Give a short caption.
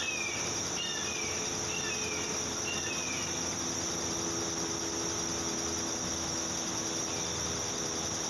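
Steady high-pitched chorus of insects such as crickets or katydids.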